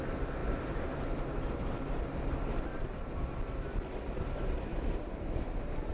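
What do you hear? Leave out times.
Motorcycle engine running steadily while riding, mixed with road noise and wind rumbling on the microphone.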